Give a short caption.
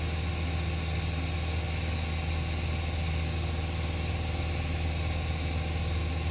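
Single-engine light aircraft's piston engine and propeller droning steadily, heard from inside the cockpit, with no change in pitch or power.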